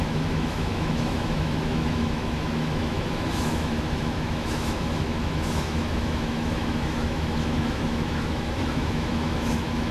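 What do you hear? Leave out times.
Ramen-shop room noise.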